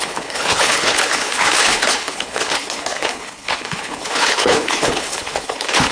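Cardboard shoe boxes being opened by hand and the paper wrapping inside rustled and crinkled, with many small taps and scrapes of cardboard.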